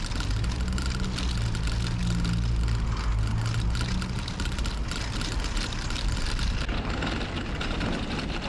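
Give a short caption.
Steady rolling noise of a bicycle ride over brick paving, picked up by the rider's camera.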